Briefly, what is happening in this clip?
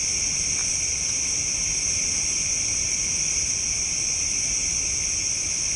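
Steady, high-pitched chorus of night insects, chiefly crickets, going on without a break.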